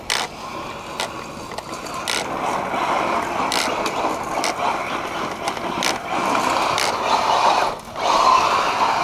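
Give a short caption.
A 1/8-scale electric RC truck with a Castle Sidewinder 8th ESC and 2200 kV brushless motor running on gravel.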